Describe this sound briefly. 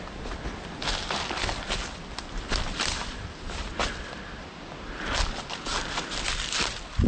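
Mountain bike rolling down a dirt forest trail, heard through the bike or helmet camera as a heavy rumble of tyres, rattle and wind on the microphone.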